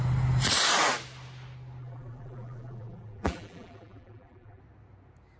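Large firework rocket's motor rushing as it climbs, ending with a loud crack about half a second in; about two and a half seconds later the rocket's shell heading bursts with a single sharp bang.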